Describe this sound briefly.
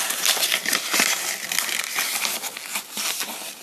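Origami paper being handled and folded by hand.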